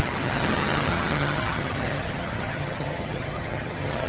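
Steady low rumble of road traffic, with faint voices fading out in the first second or so.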